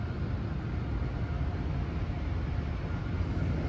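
Peco car wash tunnel dryers blowing a steady rush of air over the car, with a deep rumble underneath, heard from inside the car.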